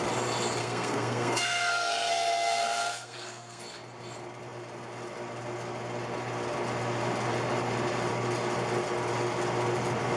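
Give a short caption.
Knocks and clicks of wood being handled and set against the fence.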